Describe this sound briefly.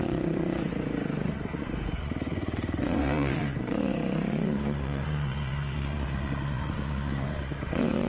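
Dirt bike engine running hard on a forest trail, the revs rising and falling repeatedly as the throttle is worked, with occasional knocks and rattles from the bike over rough ground.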